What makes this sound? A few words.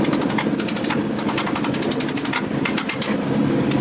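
forging hammer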